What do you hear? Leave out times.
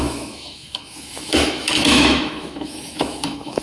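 Keys jangling and a key working in a door lock below a metal door knob: an irregular run of rattles and sharp clicks.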